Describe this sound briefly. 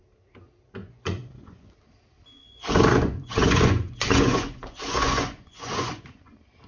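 Cordless drill-driver undoing the screws of a fridge door hinge: scattered clicks and knocks.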